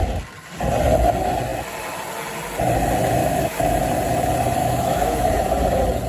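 Electric motor and gearing of a Marx 333 toy steam locomotive running loudly with a steady mechanical hum while it is held by hand on the track, dropping out briefly about half a second in.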